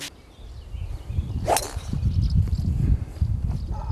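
A golf club striking the ball on a tee shot: one sharp crack about two seconds in, over a low rumble.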